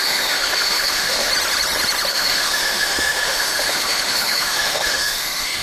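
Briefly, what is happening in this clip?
The electric motor and drivetrain of a full-metal upgraded MN99S 1/12-scale RC crawler whining steadily as it crawls over rocks. The whine is high-pitched.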